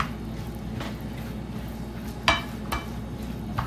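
A spoon putting mayonnaise into a mixing bowl: a few light, scattered clinks and taps of the spoon against the dish, the clearest about two-thirds of the way through.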